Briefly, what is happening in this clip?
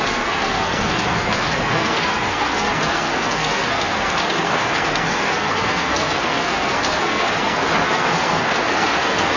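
Rain falling steadily on wet stone paving slabs, drops splashing on the surface, with a few sharper single drop ticks standing out.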